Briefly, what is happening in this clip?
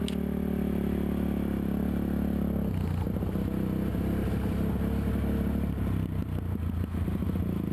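Sport quad (ATV) engine running under throttle on a rough dirt trail, its note rising and falling as the throttle is worked.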